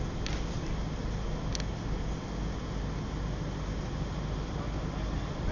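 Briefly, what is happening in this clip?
Steady low outdoor rumble, with five short sharp clicks scattered through it.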